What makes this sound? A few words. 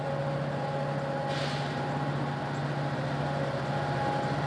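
diesel locomotive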